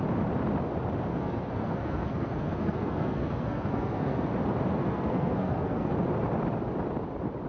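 Loud, steady wind buffeting on the microphone.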